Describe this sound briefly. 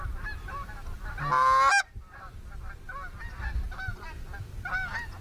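A flock of Canada geese honking in flight, many overlapping honks throughout.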